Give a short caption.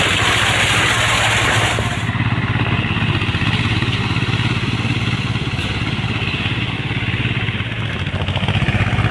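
Small Mahindra tractor's diesel engine running steadily while tilling wet ground with a rotary tiller.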